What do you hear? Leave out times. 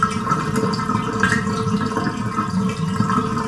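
Bathtub draining: water running steadily down the drain with a hollow gurgle, and a few light drips.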